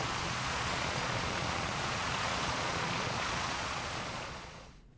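Steady rushing ambient noise with a faint low hum, fading out about four and a half seconds in.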